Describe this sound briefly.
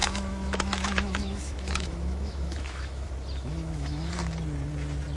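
A man humming a few low, held notes in two short phrases, with a few light clicks and knocks around them.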